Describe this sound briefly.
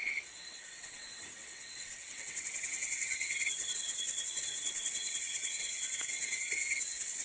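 Crickets and other insects chirping.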